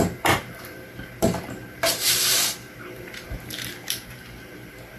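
Plastic clicks and knocks from a transforming Optimus Prime toy truck being picked up and handled, the loudest about half a second in, with a brief rustle around two seconds in and a few faint ticks near the end.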